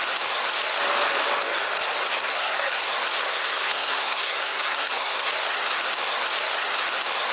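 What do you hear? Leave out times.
Steady rushing rail noise of a train running along the track, with faint irregular clicks.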